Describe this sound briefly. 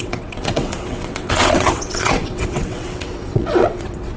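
Cardboard laptop box being pried and lifted open by hand.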